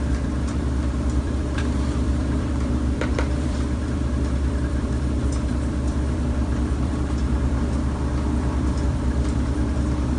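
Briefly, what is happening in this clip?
A steady low hum that holds at one level.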